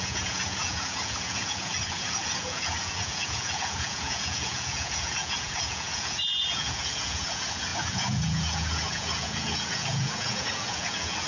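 Steady low outdoor background rumble with a constant high hiss, a short high chirp about six and a half seconds in, and a couple of louder low swells near the end.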